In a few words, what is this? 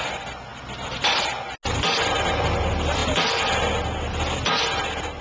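pile driver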